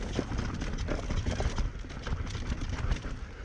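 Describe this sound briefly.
Mountain bike being ridden over a rough trail: a steady rush of tyre and wind noise with frequent clattering knocks and rattles from the bike.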